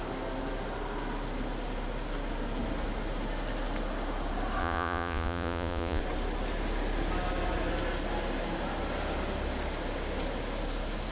The sound in the rear vaulted porch of the cathedral of santiago in bilbao.
Biscay, Spain